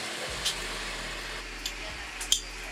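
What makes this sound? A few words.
knocking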